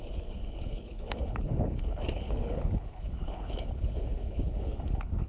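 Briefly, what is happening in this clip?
Mountain bike ridden fast down a dirt forest trail: a steady low rush of wind on the camera microphone and tyre rumble.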